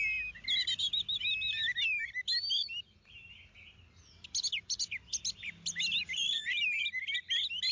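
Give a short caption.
Orange-headed thrushes singing: rapid, varied whistled phrases in dense bursts, broken by short lulls several times, over a faint low steady hum.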